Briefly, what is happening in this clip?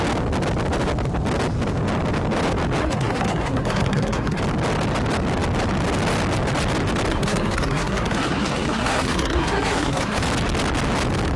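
Wind buffeting the microphone on the open bed of a moving flatbed truck, loud and unbroken, over the truck's engine and road noise.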